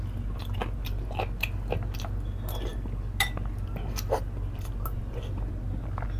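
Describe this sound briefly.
Close-up eating sounds of boiled chicken and broth: chewing and lip smacks, sips from a spoon and light clicks of a spoon against a glass bowl.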